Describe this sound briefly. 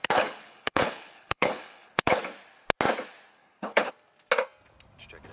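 Hammer blows on the steel deck of a John Deere D110 riding mower around the blade spindle, struck to bend the bent deck back level. About a dozen sharp metallic strikes at an uneven pace, some in quick pairs, each ringing briefly and fading.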